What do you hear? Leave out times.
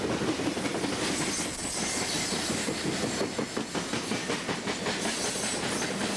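Loaded coal train passing at speed behind three GE AC4400CW diesel locomotives.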